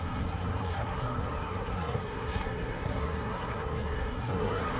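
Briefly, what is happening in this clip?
A motor runs with a steady whine over a low rumble.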